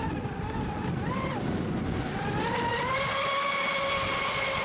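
A radio-controlled speedboat's motor running at full speed with a high-pitched whine over the rush of spray. The pitch climbs about two and a half seconds in, holds steady, then drops away just before the end as the throttle comes off.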